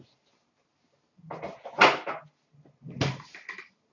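Two short bursts of handling noise, something being moved, scraped or set down: one about one and a half seconds in, louder near two seconds, and another near three seconds.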